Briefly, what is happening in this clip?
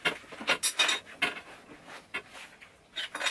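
Metal kitchen utensils clinking and clattering as they are handled, in irregular bursts.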